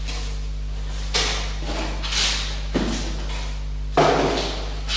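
Cardboard packing pieces being pulled out and handled: a few scrapes and rustles, then a sharper knock about three seconds in and the loudest thud about four seconds in. A steady electrical hum lies underneath.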